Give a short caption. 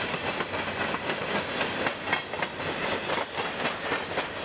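Freight train cars, mostly covered hoppers, rolling past at speed: a steady rumble of steel wheels on rail with clicking as the wheels cross rail joints.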